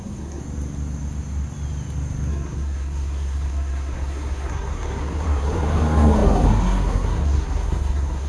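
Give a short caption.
A motor vehicle passing on a nearby road.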